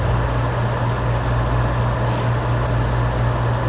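Steady low hum with an even hiss underneath: the background noise of a meeting room and its recording chain during a pause in talk.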